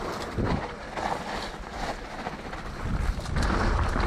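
Wind rushing over the microphone and tyres rolling over dirt as a mountain bike rides down a trail, with scattered rattles and clicks from the bike. The rush grows louder about three and a half seconds in.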